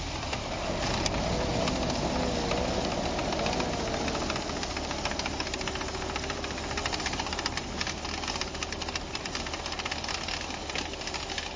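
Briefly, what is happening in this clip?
Engines running as a GAZ-66 truck tows a GT-SM (GAZ-34039) tracked carrier on a strap to bump-start it, because the carrier's battery is flat. The carrier's tracks clatter with a stream of fine ticks.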